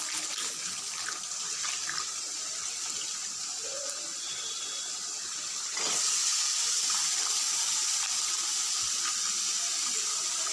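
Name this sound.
frying food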